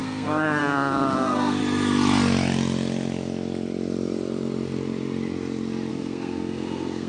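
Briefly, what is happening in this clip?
Small motorcycle engine running on the road.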